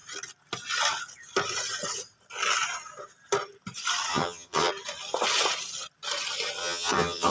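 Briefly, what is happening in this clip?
Long-handled metal spatula stirring and scraping in a large aluminium cooking pot of broth: a run of irregular scrapes and clinks.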